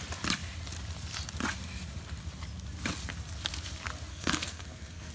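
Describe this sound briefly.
Komodo dragons feeding on a goat carcass.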